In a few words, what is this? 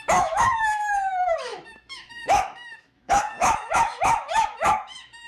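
dog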